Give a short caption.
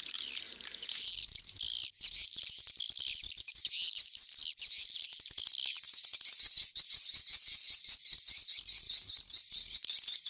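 Swiftlet-farming lure recording of edible-nest swiftlet calls, an old-style ('jadul') call track mixed with a roosting ('inap') call track: dense high chirping laced with rapid clicks.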